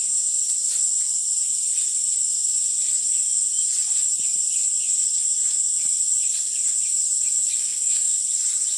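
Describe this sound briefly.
A steady, high-pitched insect chorus from the tropical rice field, with faint short trills over it now and then.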